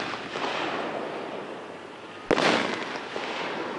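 Aerial firework shell bursting with one sharp bang about two and a half seconds in, its report echoing and fading away. The fading echo of an earlier burst trails off at the start.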